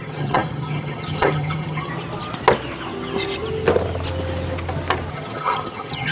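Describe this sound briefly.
Cleaver chopping carrots on a wooden chopping board.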